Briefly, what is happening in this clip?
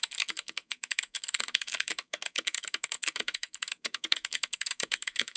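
Fast two-handed typing on a mechanical keyboard with Kailh BOX Summer clicky switches, GMK ABS keycaps, an FR4 plate and an aluminium case.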